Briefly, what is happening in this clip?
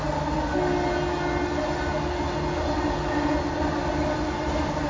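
Freight train's open box wagons rolling past at speed, with a loud steady rumble and clatter of wheels on rail.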